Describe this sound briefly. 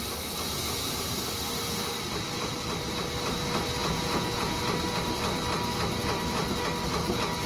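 Large sawmill band saw cutting along a mahogany slab, a steady high hiss with a thin whine through it; the highest part of the hiss drops away briefly a few times.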